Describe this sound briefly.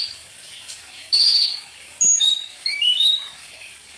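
A caged kolibri ninja (Van Hasselt's sunbird) singing loudly: a long, varied run of short, high, sharp notes in quick succession.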